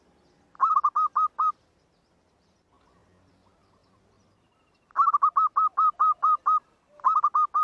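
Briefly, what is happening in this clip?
Zebra dove (merbuk) cooing.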